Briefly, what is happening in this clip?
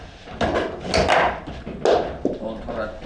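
Table football play: the ball and the rods' plastic men knocking.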